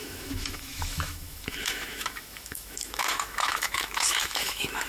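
Hands handling small objects close to the microphone: rustling and crinkling with sharp taps and clicks, thickest about three to four and a half seconds in.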